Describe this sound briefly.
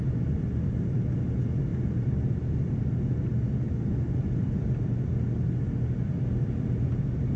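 Steady low drone inside the cabin of an Embraer 145 regional jet climbing after takeoff: its two rear-mounted Rolls-Royce AE 3007 turbofans and the rush of air over the fuselage, with no change in level.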